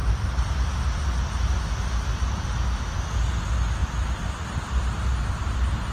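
Outdoor ambience with no distinct event: a steady low rumble and an even hiss, under a continuous thin high-pitched whine that rises slightly in pitch about halfway through.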